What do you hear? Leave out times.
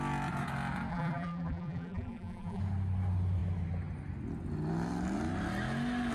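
Pickup truck engines revving hard through several full-throttle pulls, their pitch climbing and falling again and again, with tyres squealing at times.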